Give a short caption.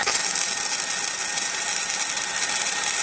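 Stick (MMA) arc welding on steel.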